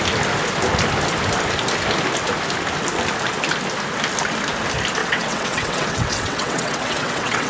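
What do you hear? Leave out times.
Steady rain falling on a roof and yard, with water running off the roof edge and a dense patter of separate drops ticking through it.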